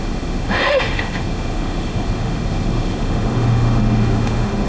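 Steady low rumble of a touchless car wash heard from inside a closed minivan while the wash waits to start, with a low hum swelling briefly around four seconds in.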